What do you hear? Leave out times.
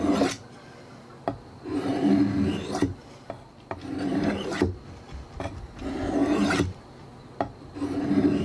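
Bowie knife blade being sharpened on a benchstone.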